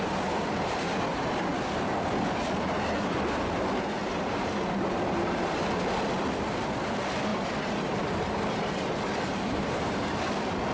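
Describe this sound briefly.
Autorack cars of a CSX freight train rolling past: a steady rumble of steel wheels on rail with occasional clicks.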